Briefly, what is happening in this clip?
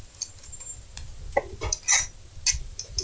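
Scattered small clicks and knocks from a metal HP PC power supply case and its fan being handled on a workbench.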